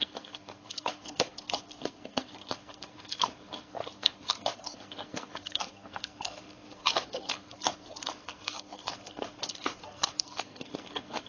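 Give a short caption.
Biting and chewing a pink crumb-coated ice cream bar.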